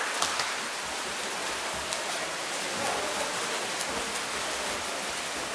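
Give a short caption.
Water splashing in an indoor swimming pool as water polo players swim: a steady rush with a few short, sharper splashes.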